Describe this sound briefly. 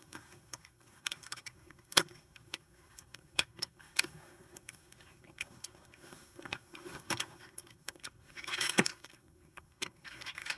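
Screwdriver working the terminal screws of a heat pump's outdoor disconnect box while wires are handled: irregular metallic clicks and clinks, with a few longer scraping stretches as the screws are turned.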